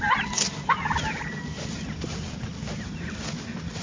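Young turkeys in a pen giving two short chirping calls about a second apart, then faint background only.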